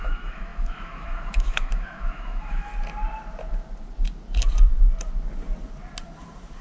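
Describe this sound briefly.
Dogs baying off in the distance in drawn-out, repeated calls.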